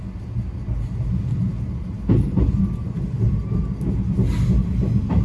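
Izukyu 2100 series electric train heard from inside the front car: a steady low rumble of the running gear, with several irregular wheel clacks from about two seconds in as it rolls over rail joints and pointwork while departing the station.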